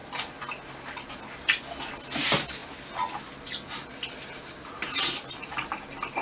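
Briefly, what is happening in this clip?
Wet chewing and mouth sounds with scattered clicks of wooden chopsticks against a metal pan.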